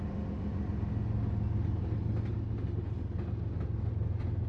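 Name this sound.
freight train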